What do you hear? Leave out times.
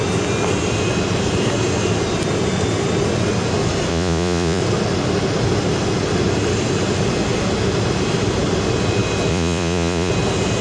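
Steady cabin noise inside a Boeing 767-300ER twin-jet airliner on approach: jet engine and airflow noise.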